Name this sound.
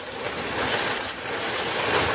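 water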